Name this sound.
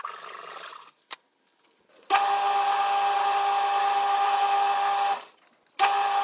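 lathe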